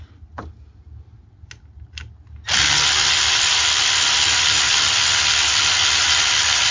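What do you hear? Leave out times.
Cordless electric ratchet spinning out the screws that hold a 3G alternator's case together.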